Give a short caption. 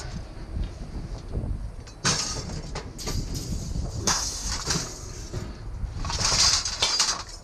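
Pieces of scrap metal clanking and clattering as they are handled, sorted and tossed down, with irregular knocks and a couple of short metallic rings.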